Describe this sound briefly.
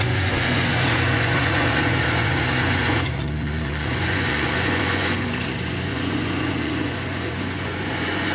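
Drill press running a shop-made spindle sanding drum, its motor humming steadily while a plywood edge is pressed against the sandpaper with a gritty rasp that swells and eases as the piece is worked.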